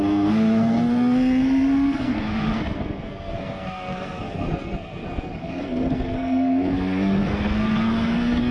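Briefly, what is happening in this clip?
A small MX 100 dirt bike's engine running at full throttle.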